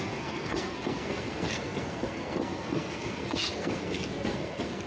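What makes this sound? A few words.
train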